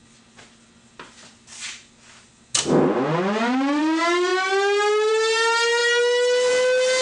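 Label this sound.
civil defense siren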